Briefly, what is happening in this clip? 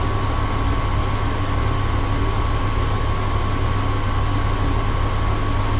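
Steady low machine hum with a thin, unwavering high whine over it, unchanging throughout.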